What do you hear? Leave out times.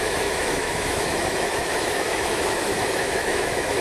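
TCDD DE 33066 diesel-electric locomotive hauling a freight train, its engine growing louder as it approaches.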